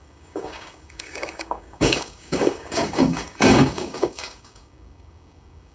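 Irregular knocks, creaks and scrapes of someone moving through a dilapidated house, with the loudest a sharp knock about three and a half seconds in.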